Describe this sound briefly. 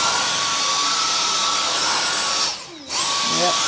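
Dyson DC44 Animal cordless stick vacuum's motor running with a steady high-pitched whine.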